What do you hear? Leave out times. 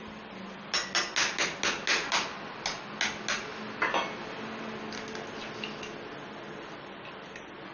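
Sharp clicks and knocks of eggs being cracked against a stainless steel mixing bowl.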